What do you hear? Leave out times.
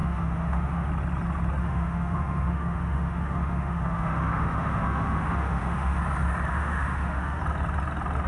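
Large engine of a custom orange cab-over pickup truck idling and creeping past at low speed: a steady low rumble.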